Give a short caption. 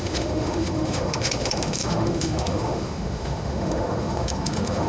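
Footsteps and scuffs of a person walking leashed dogs on a concrete sidewalk, light pattering.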